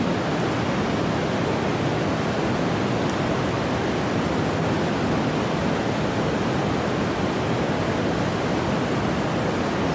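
Steady, unbroken rushing water noise.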